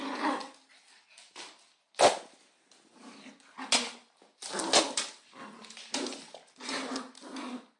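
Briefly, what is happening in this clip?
Two dogs growling and barking in short, repeated bursts as they wrestle in play.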